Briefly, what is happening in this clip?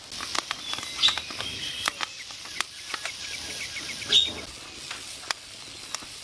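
Scattered crackles and pops over a faint hiss as chillies, garlic, kencur and shrimp paste dry-roast on a hot flat pan.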